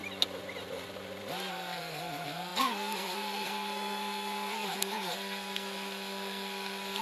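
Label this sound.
engine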